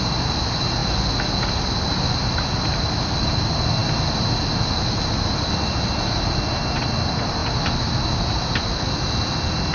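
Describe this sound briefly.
Electric-converted 1978 Porsche 911 Carrera rolling slowly in reverse with almost no drive noise: a low steady rumble and a constant high-pitched whine. There are a few faint creaks or ticks, which the owner puts down to the car's polyurethane suspension bushings.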